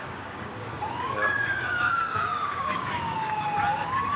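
Police vehicle siren wailing: the tone climbs sharply about a second in, slides slowly down over a couple of seconds, then starts to climb again near the end.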